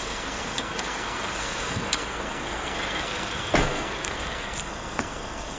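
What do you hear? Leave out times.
Several short knocks and clicks from handling and moving around inside a parked car.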